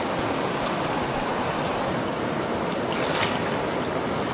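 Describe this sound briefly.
Backcountry river water rushing steadily.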